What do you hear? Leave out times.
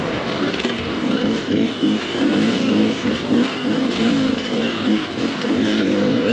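Dirt bike engine under way on a rocky climb, the throttle worked on and off so the revs rise and fall constantly.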